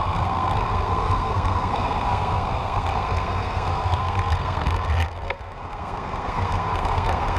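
Steady wind rush and road rumble on the microphone of a cyclist riding along a road, with a short knock a little past five seconds after which the noise briefly drops and then builds again.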